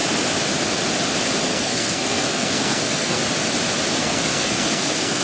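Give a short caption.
Waterfall pouring over a stepped dam spillway into a churning pool: a loud, steady rush of falling water.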